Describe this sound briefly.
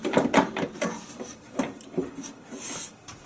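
Metal parts of an electric tabletop grill being handled.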